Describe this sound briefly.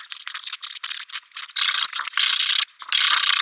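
Sandpaper rubbed by hand over a small piece of pallet wood.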